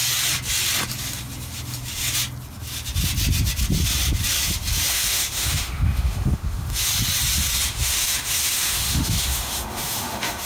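Scotch-Brite pad scrubbed back and forth across an aluminum Plymouth grille: a rasping scour in repeated strokes, with short breaks about two and five and a half seconds in, over dull low bumps. The pad is scouring off oxidation softened by oven cleaner.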